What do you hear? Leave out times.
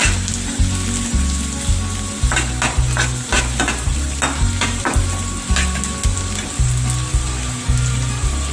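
Shredded carrots and vegetables sizzling in hot oil in a kadhai while a metal spatula stirs them, scraping and clicking against the pan many times.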